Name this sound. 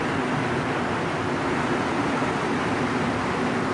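subway train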